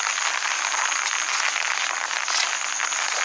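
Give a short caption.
Dense, steady chorus of frogs croaking by flooded ground in wet weather, with a constant high-pitched ring running through it.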